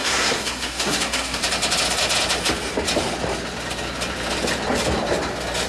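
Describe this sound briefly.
Freight cars rolling past on steel rails: a steady rumble of wheels on track with many short clicks and knocks running through it.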